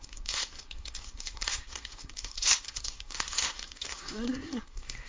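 Foil wrapper of a trading card pack being torn open and crinkled by hand, a dense run of irregular crackles and rips.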